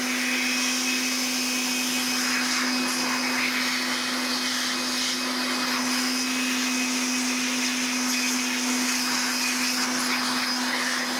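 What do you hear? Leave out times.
Handheld electric air blower running at full speed, its nozzle blowing air into a laptop's vent grilles to clear out dust: a steady motor hum over rushing air.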